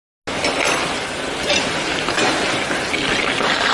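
A silicone spatula stirring melting butter sauce in a small stainless steel pan. It starts about half a second in, with a few sharp knocks of the spatula against the pan, two of them loud, and a soft swishing scrape of the stirring that grows near the end.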